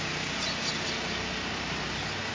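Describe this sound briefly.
Steady background ambience of a quiet open-air walkway.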